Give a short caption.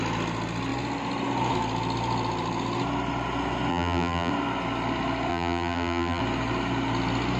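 TAFE 5900 tractor's diesel engine running steadily under load, driving a rear rotary tiller through soft, waterlogged paddy mud.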